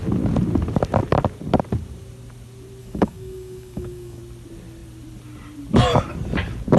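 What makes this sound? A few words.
cough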